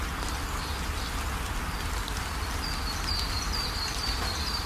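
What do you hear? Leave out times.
Steady background hiss over a low rumble, with faint high-pitched chirping trills that come and go throughout.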